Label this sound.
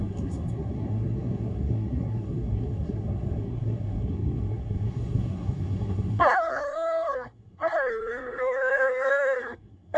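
dog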